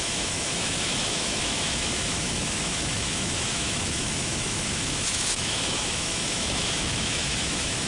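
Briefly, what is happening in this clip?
Steady, loud static hiss from the analog FPV video link's audio channel.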